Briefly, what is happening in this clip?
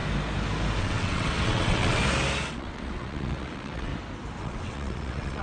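City street traffic noise, a steady rumble of passing vehicles.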